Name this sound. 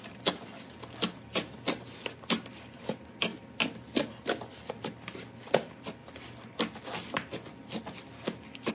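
slime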